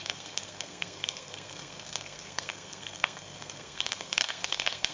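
Hot oil sizzling in a kadhai with cumin seeds, ginger and garlic, with scattered crackles. About four seconds in the crackling gets much denser as torn curry leaves hit the hot oil and splutter.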